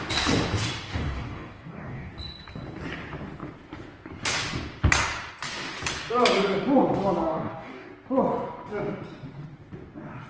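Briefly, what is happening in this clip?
A fencing exchange with steel training swords.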